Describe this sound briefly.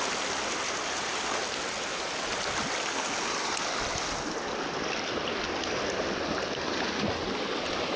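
Steady rushing of water over a shallow, rocky river riffle.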